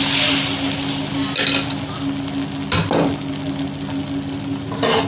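Uttapam batter sizzling on a hot tawa as a ladle spreads it, the sizzle fading over the first second or two. After that come a few short clinks of utensils: one near one and a half seconds in, two close together about three seconds in, and one near the end.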